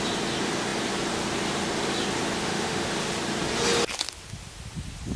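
Steady mechanical hum with faint held tones, cutting off abruptly about four seconds in, after which only a faint, uneven low rumble remains.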